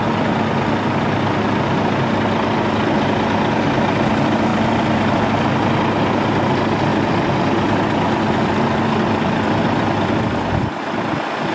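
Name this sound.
truck engine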